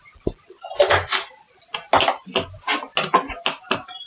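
Sharp knocks and clinks of kitchen utensils against a pan: one cluster about a second in, then a quick run of separate knocks through the second half.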